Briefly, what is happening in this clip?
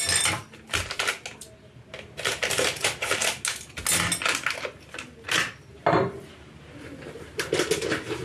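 Porcelain coffee cups, saucers and teaspoons clinking and clattering on a kitchen counter while Turkish coffee is being set up.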